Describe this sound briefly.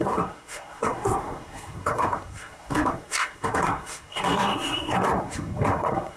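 Tailoring scissors snipping through stiff paper in a run of short, irregular cuts.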